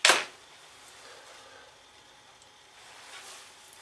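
Near-quiet room tone, broken by one short, sharp sound a quarter of a second in and a faint soft sound near the end.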